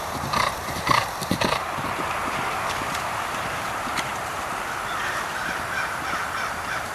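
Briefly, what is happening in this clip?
A horse galloping on turf.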